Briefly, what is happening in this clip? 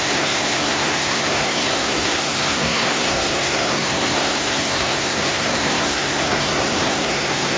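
Water of the Tad Lo waterfall and its river rushing over rock.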